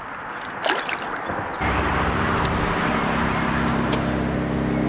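A boat motor starts about two seconds in and then runs steadily at one even pitch.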